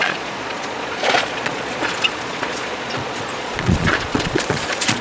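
A few scattered footsteps and light knocks as a wooden door is opened and walked through, over a low steady background.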